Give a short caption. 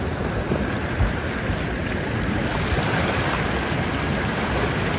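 Wind rumbling on the microphone over a steady wash of sea water.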